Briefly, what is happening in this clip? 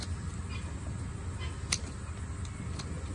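Hand-held hoof trimmers snipping a goat's hoof wall: a few short sharp clicks.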